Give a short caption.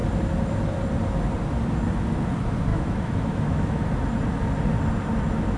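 Steady hum and whir of a stationary Alstom Citadis 302 tram's onboard equipment, heard from inside the car with the doors open, with a faint high whine over a low drone.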